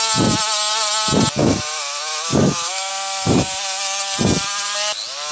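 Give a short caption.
Homemade scroll saw running and cutting a pine board along a traced curve: a steady buzzing whine whose pitch wavers as the feed loads the blade.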